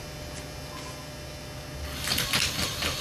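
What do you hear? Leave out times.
Small tracked robot driving across a wooden floor.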